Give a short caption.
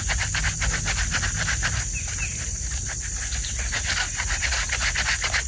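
Dry soil and grass crackling and rustling as gloved hands crumble it over a buried trap, a dense run of small crackles. A steady high insect drone runs underneath.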